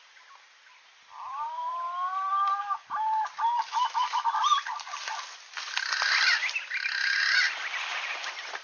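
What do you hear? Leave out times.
A bird-call speaker playing a lure of green pigeon (punai) calls.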